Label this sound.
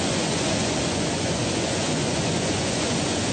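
noise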